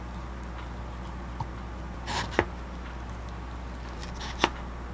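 Small plastic spoon scooping thick Greek yogurt from its tub and pressing it into a hollowed, peeled Korean melon: soft wet squishes and a couple of sharp clicks of the spoon about two seconds apart, over a steady low hum.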